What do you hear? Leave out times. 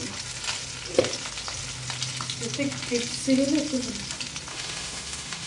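Marinated small whole fish sizzling steadily as they fry in hot oil in a kadai.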